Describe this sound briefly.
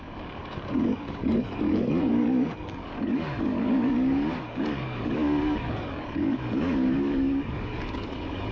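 Dirt bike engine running hard, its pitch rising and falling again and again as the throttle is worked on and off through a timed enduro test.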